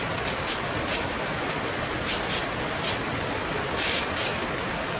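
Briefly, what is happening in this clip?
Steady rush of airflow over a camera mounted outside a Flight Design CTSW light-sport airplane in flight.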